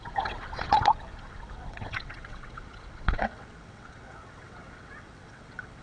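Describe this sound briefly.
Muffled knocks, scuffs and water movement heard from inside an action camera's waterproof case as it is moved underwater.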